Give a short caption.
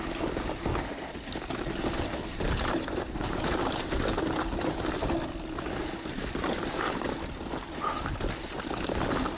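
Mountain bike riding fast down a dry dirt forest trail: continuous tyre and ride noise with frequent knocks and clatter from the bike over roots and rocks, under a low rumble of wind on the microphone.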